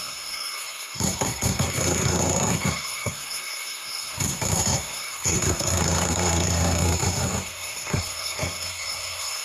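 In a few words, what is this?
hammer drill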